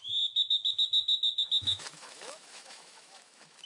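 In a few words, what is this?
signal tone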